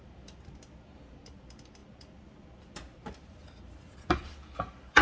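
Handling noise: scattered light clicks, then a few sharper knocks and clacks in the last second and a half, the loudest just before the end, over a steady low hum.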